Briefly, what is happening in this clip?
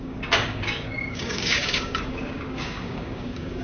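Metal clinks and clicks of a carabiner and strap attachment being handled and clipped at a gym cable machine's low pulley.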